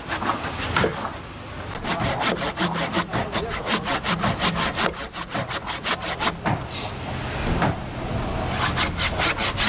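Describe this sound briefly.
Handsaw cutting back and forth through the seam of a joint between two clamped wooden keel timbers, in quick strokes with a few short pauses. The saw is run through the joint to shave both faces down so they close wood on wood with no gap.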